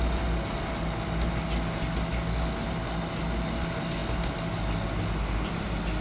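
Case IH Axial-Flow 2388 combine harvester running steadily while unloading rye through its auger into a trailer: loud, continuous engine and machinery noise with a low hum.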